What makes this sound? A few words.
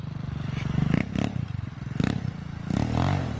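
pitbike engine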